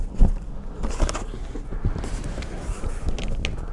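Handling noise from a foam-lined cardboard box as a microphone on a small tripod stand is set inside it and the box is shifted: irregular knocks, clicks and rustles.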